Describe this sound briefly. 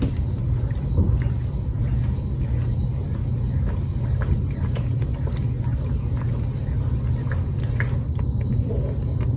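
Wooden spoon stirring a thick cream-and-tomato sauce in a nonstick skillet: soft scraping and wet squishing, with a few sharper taps of the spoon against the pan, over a steady low hum.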